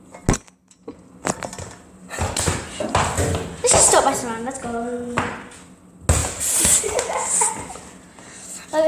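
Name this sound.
voices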